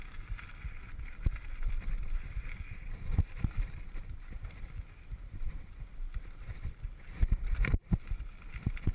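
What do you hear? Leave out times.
Mountain bike rolling fast down a dirt singletrack, picked up by a camera riding on the bike: a constant rumble of tyres and wind buffeting the microphone, broken by sharp knocks and rattles each time the bike jolts over a bump.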